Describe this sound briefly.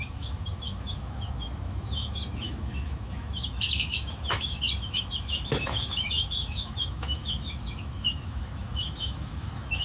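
A flock of young chicks, a couple of weeks old, peeping: many short, high chirps overlapping throughout, over a faint low rumble, with a few sharp taps.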